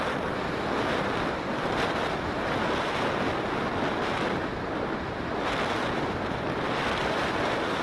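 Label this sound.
model airplane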